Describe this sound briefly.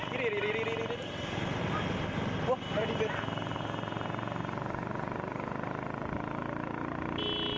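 Motorcycle engines running close by and men shouting.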